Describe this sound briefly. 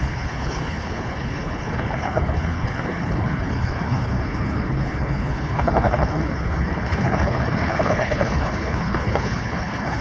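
New Holland 235 crawler excavator's diesel engine running steadily under load as it digs and slews.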